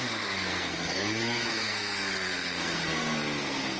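Motor scooter engine revved twice with quick throttle blips, the pitch rising each time, then settling to a steady idle.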